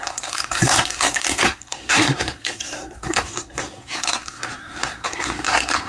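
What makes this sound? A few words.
plastic packaging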